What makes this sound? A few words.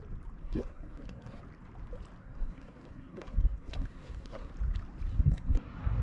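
lapping water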